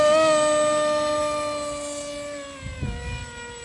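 Electric motor and propeller of a Sky Surfer RC glider whining at high throttle on takeoff, holding a steady pitch, then fading as the plane climbs away, with a slight drop in pitch about three seconds in.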